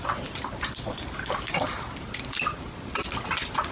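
Plastic safety seal being picked and torn off the cap of a maple syrup bottle by hand: irregular small crinkles and clicks.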